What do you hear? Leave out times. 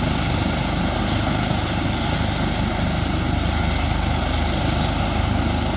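Eurocopter EC135 police helicopter running on the ground, with a steady turbine whine and rotor noise from its twin engines, main rotor and fenestron tail rotor.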